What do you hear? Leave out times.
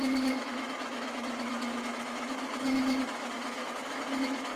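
Vertical milling machine running.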